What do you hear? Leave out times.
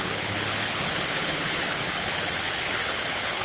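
Steady hiss of background noise.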